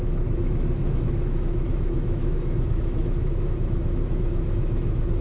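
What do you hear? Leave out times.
Harley-Davidson V-twin motorcycle engine idling steadily at a standstill.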